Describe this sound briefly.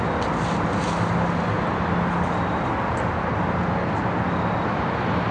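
Steady road traffic noise: an even rushing hiss with a faint low engine hum under it.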